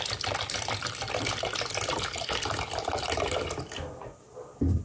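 Whole milk pouring and splashing from a carton into a metal saucepan. The pour stops abruptly about four seconds in, and a brief low thump follows near the end.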